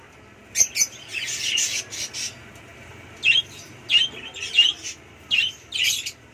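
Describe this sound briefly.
Several caged budgerigars chirping and chattering in clusters of quick, high chirps, with short lulls between.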